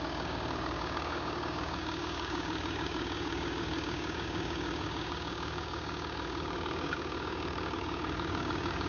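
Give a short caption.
Land Rover Discovery 3's 2.7-litre V6 turbo-diesel (276DT TDV6) idling steadily.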